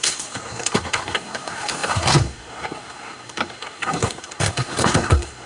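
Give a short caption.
Irregular clacks, clicks and knocks of a folding camp table being handled and set up, its metal legs and wooden slats knocking together.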